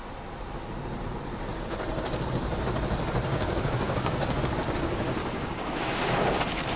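Automatic car-wash machinery heard from inside the car's cabin: a low mechanical noise building up, with scattered taps of water on the windshield, then a heavier spray of water hitting the glass from about five and a half seconds in.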